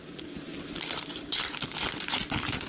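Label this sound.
card pack wrapper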